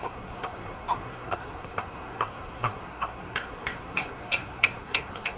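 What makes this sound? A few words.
clicks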